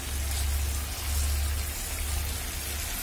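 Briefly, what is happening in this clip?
Thick sugar syrup bubbling and sizzling in a pan around pieces of chhena, a steady crackling hiss like light rain, as the syrup boils down to coat the pieces.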